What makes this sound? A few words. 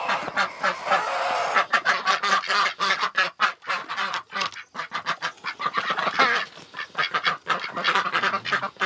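duck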